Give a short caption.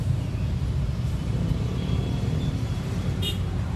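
Road traffic heard from a car moving slowly through heavy traffic: a steady low rumble of engines and tyres from the car and the buses and trucks alongside.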